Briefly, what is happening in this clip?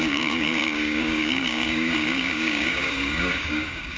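450-class motocross bike engine racing at full throttle, its pitch climbing and falling again and again through gear changes and throttle chops. It is heard close up from a camera on the bike, with a few sharp knocks.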